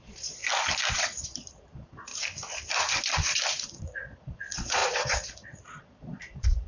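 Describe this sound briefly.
Hand-twisted pepper mill grinding black peppercorns.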